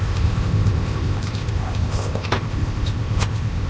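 Close-up eating sounds: crisp fried chicken being chewed and crunched, with scattered sharp wet clicks and smacks, the sharpest just before the end. A steady low hum runs underneath.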